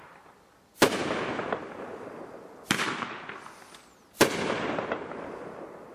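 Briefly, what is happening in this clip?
A Mad Ox Fireworks Velociraptor aerial firework going off shot after shot.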